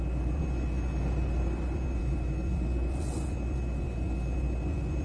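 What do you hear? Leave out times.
CNC knife-head foam cutting machine running as it cuts a thick foam board.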